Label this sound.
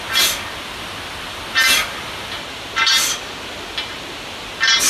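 breathing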